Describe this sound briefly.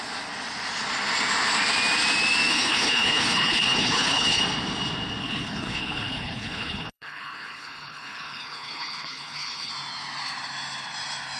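Jet engines of a Beriev Be-200ES amphibious firefighting aircraft.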